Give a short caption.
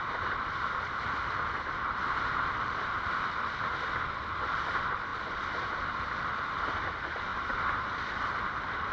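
Water rushing and spraying past the hull of a Fanatic Ultra Cat longboard windsurfer under sail: a steady hiss with no break.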